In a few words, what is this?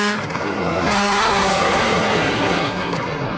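car horn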